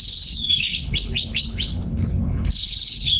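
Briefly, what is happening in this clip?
A pair of prinias (prenjak) singing loudly.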